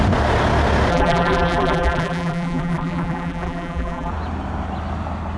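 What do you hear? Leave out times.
Diesel dump trucks passing on a road.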